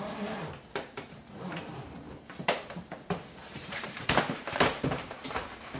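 A hardshell suitcase being unzipped, followed by several sharp knocks and clatters as its hard plastic lid is lifted and swung open.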